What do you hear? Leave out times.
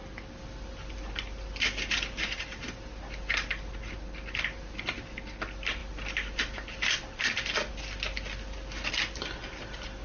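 Small Dremel bits clicking and rattling against a plastic storage box as fingers rummage through its drawers: scattered light clicks and taps at an uneven pace, over a faint steady hum.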